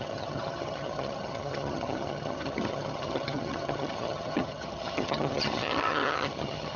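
Steady whine of a bass boat's electric trolling motor over wind and water noise. There is a single thump about four and a half seconds in. Near the end comes a short, loud rustle as clothing brushes against the camera.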